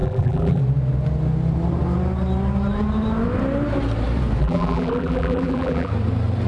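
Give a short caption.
Ferrari supercar engines (an F40 and an Enzo) running as the cars pass at low speed.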